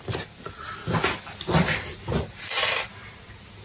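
Small objects being handled and set down on a wooden workbench: several soft knocks and rustles, then a sharp clink with a brief high ring a little under three seconds in.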